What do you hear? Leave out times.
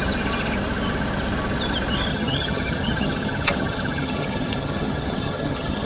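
Wild birds chirping in short scattered calls over a steady low hum.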